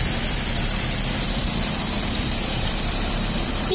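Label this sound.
car horn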